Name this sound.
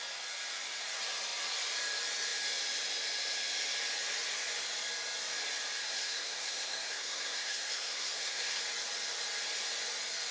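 hair dryer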